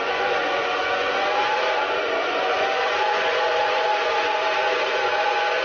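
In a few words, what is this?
steam whistle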